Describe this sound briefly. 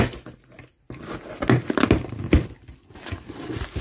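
Clear packing tape being ripped off a cardboard shipping box and the box flaps pulled open, in several rasping stretches with short pauses, with crinkling of the packing and a few sharp knocks.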